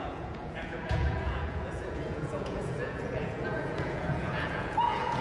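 Indistinct voices echoing in a large gym, with a low thud a little over half a second in and a short, sharp, louder sound about four and a half seconds in.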